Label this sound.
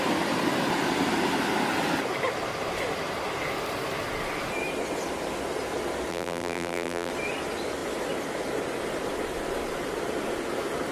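stream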